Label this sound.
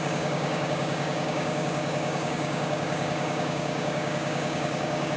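car engine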